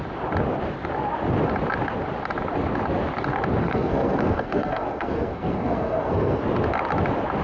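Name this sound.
wind noise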